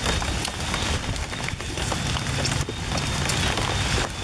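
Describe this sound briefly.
A person eating cooked eel by hand close to the microphone: chewing and lip-smacking, heard as scattered sharp clicks over a steady hiss of background noise.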